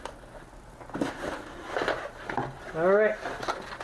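A cardboard subscription box is opened and its contents handled on a table, with a few light knocks and papery rustles. About three seconds in, a man's short voiced 'hmm'-like sound, the loudest moment, sits over the handling noise.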